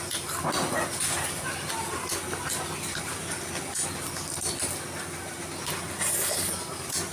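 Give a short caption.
Boiled shrimp shells crackling and snapping as they are peeled by hand, heard as irregular sharp clicks. There are also mouth sounds of eating.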